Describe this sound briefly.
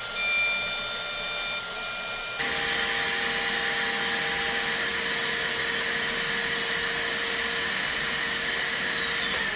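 Machining spindle with a solid carbide end mill cutting C45 steel in repeated passes.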